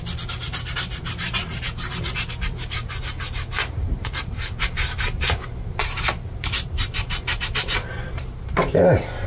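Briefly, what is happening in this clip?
Sandpaper rubbed by hand along a wooden hammer handle in quick back-and-forth strokes, smoothing the old wood.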